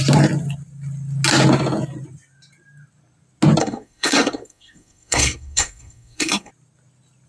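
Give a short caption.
A ladle knocking and scraping against a stainless-steel cooking pot while stirring soup. It is a series of separate clinks.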